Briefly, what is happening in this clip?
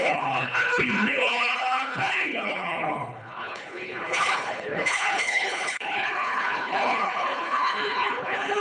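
Wrestling crowd in a hall shouting and chattering, many voices overlapping.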